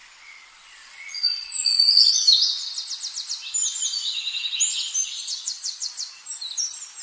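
Songbirds singing: high, rapid trills and chirps that start about a second in, loudest at first and then softer twittering.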